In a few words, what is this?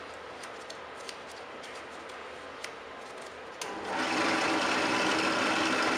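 drill press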